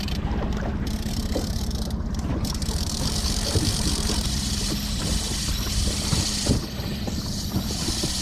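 Small outboard motor running steadily at trolling speed on a 12-foot aluminum boat, under wind and choppy water, with scattered light knocks.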